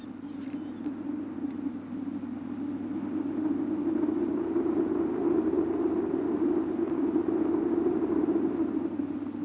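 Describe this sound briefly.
Steady low rushing outdoor ambience that swells and fades.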